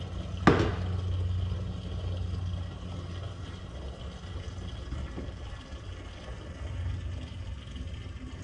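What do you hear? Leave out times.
Old gasoline draining from a car's fuel tank into a gas can, a steady pour that keeps running.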